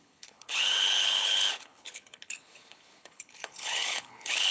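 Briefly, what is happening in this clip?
Milwaukee M12 Fuel cordless impact spinning out already-loosened crankcase bolts of a Yamaha F225 powerhead.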